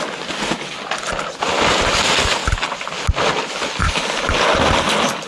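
Quechua 2 Seconds pop-up tent being pulled together and folded by hand: tent fabric rustling with scattered knocks from the frame, a sharp click about three seconds in and a few thumps near the end.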